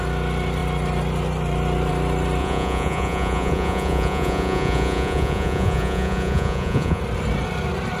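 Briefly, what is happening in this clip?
Walk-behind rotary tiller's small single-cylinder air-cooled engine running steadily under load as its tines churn through dry soil.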